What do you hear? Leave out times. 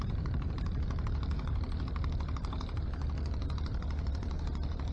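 An abra water taxi's engine running steadily under way, a loud low drone mixed with rushing water and wind noise.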